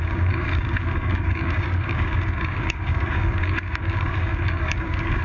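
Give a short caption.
Bicycle riding on an asphalt road, heard through a seat-post-mounted camera: a loud, steady low rumble of wind and road vibration, with faint scattered clicks from bumps.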